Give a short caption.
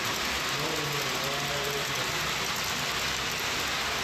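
Model train running on the layout.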